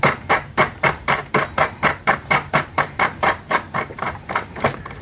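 Quick, even small metal clicks, about four or five a second, as a nut is turned by hand onto the threaded body of a motorcycle tour pack lock cylinder.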